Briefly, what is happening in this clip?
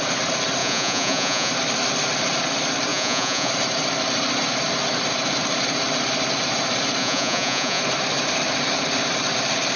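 Stone crusher plant running steadily: the crusher, vibrating screen and conveyor belts make a loud, unbroken machinery noise with a steady hum.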